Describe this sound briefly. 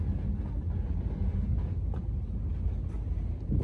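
Passengers' footsteps on a ferry's boarding walkway and stairs, a scatter of short steps and knocks over a steady low rumble, with faint chatter.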